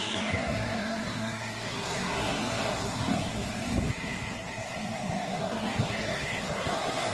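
An engine running steadily at a constant speed, a low even hum.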